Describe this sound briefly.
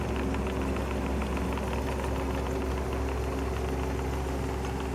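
Bobcat 319 mini excavator's diesel engine running steadily at close range.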